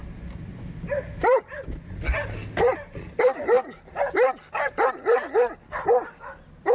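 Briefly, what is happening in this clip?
Doberman Pinscher barking loudly out of a moving car's window at dogs on the road. First comes a fast run of barks.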